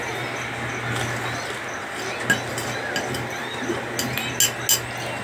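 A metal spoon clinking against a glass bowl of farofa, a few sharp clinks that are loudest and closest together about four and a half seconds in, over a low steady hum.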